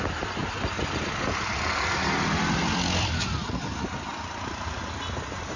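Auto-rickshaw engine running steadily as the rickshaw drives along the road, a continuous low rumble, with one brief sharp click about three seconds in.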